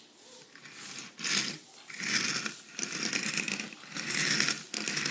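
Wheels of a plastic Takara Tomy bullet-train toy rolling on a wooden tabletop as it is pushed back and forth: about five rolling passes, each under a second long.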